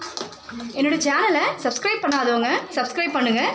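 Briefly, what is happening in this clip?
Aluminium pressure cooker being opened.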